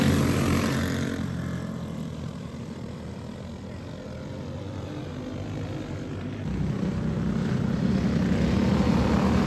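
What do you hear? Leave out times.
Engines of several racing go-karts running around the track.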